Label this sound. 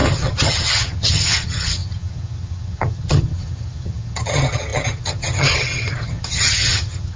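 pencil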